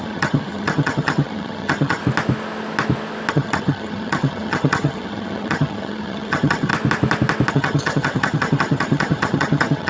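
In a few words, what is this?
computer mouse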